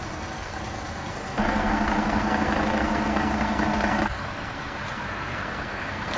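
Heavy truck engines idling, heard in short clips that change abruptly. The loudest, from about one and a half seconds in to nearly five, is a steady pulsing engine hum.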